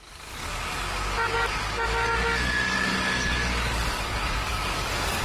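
Deep, steady truck engine rumble with two short truck-horn toots, about a second and a half and one and a half seconds in, followed by a thin, higher tone held for about a second.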